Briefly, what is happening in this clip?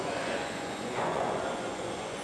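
Steady, dense rumbling noise with indistinct voices mixed in.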